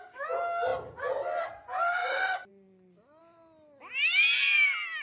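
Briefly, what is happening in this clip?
Two cats yowling at each other in a standoff.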